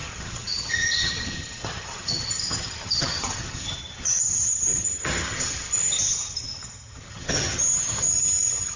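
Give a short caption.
Indoor football being played in a sports hall: the ball thuds off feet, floor and walls at irregular intervals, with many short high squeaks of sneakers on the hall floor, all echoing in the large room.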